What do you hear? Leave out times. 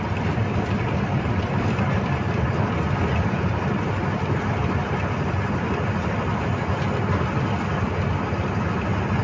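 Old Tata bus's diesel engine running steadily under way, a constant low drone heard from inside the bus.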